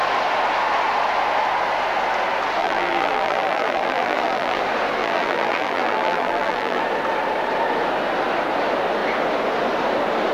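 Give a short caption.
Large audience applauding steadily for a long stretch.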